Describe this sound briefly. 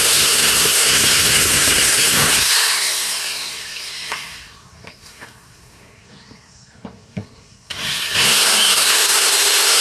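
Corded electric drill running a blunt twist bit through the sheet-metal front guard of a Toyota Prado 90 Series.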